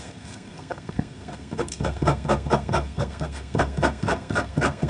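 Pen scratching on paper in short, quick hatching strokes, faint. A couple of single strokes come first, then from about two seconds in a steady run of about four or five strokes a second.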